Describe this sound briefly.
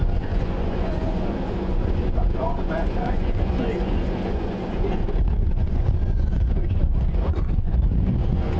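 Wind rumbling on the microphone over a steady low hum, with faint scattered voices from a gathered crowd.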